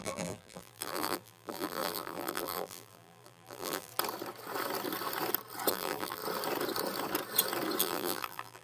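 Piston ring filer grinding the end of a piston ring in a run of rasping strokes with short pauses, stopping about eight and a half seconds in. The ring gap is being opened because the ring was very tight.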